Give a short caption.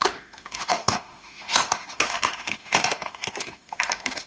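Thin clear plastic bag crinkling and rustling in irregular bursts as a small diecast model car is unwrapped from it by hand.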